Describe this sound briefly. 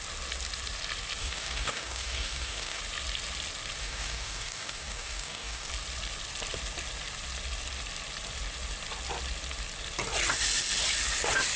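Oil sizzling in a non-stick wok as onions and masala fry.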